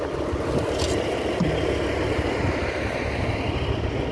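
Steady rumbling background noise, with two short clicks about one second and one and a half seconds in.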